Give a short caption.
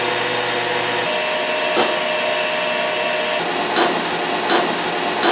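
Steady droning hum with a few faint held tones.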